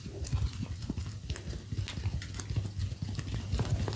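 Fingers slick with mustard oil rubbing and pressing around an ear, making irregular small wet clicks and squelches.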